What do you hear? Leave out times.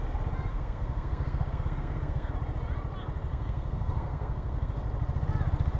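Motorcycle engine running steadily at low speed as the bike rolls slowly along, its firing pulses giving an even low rumble.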